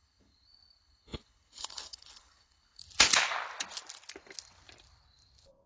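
Two shots from a Walther Hammerli Tac R1 semi-automatic .22 LR rifle, about a second and a half apart, the second louder with a short tail.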